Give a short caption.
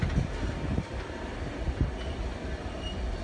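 Train rolling slowly along the track, heard from aboard.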